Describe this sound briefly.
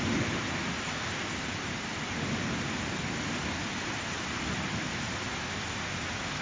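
Steady rain pouring down, with low rolls of thunder rumbling through it several times.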